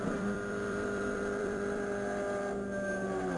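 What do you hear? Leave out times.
35 W desktop laser cutter running while it cuts plywood.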